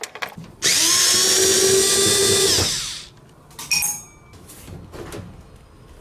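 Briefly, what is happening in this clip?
Cordless electric screwdriver backing screws out of a washing machine's sheet-metal top panel.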